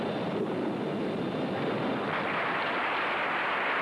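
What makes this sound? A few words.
crowd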